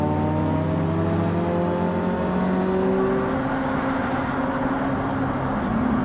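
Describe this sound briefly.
Tuned McLaren 720S twin-turbo V8 running under load.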